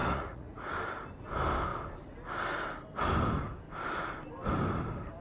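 A person breathing hard close to the microphone: quick, even breaths, about one every three quarters of a second.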